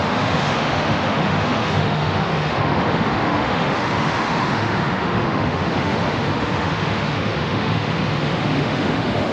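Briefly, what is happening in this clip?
A steady rushing noise of moving air or road, unchanging all through, with a faint low hum underneath.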